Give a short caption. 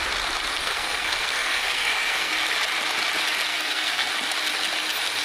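OO gauge model trains running on the layout: a steady rolling rattle of small wheels on the rails with a low hum underneath.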